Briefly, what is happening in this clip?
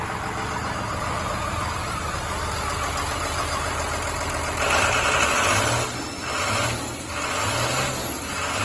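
2001 Cummins ISB 5.9 L inline-six turbo-diesel engine idling steadily.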